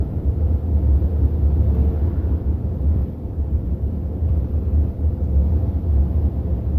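A steady low background hum and room noise, with no distinct event over it.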